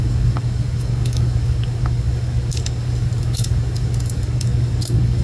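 A handful of faint clicks of small metal pistol parts being fitted by hand, as the takedown safety bar is worked into the Sig P365's fire control unit, over a low steady hum.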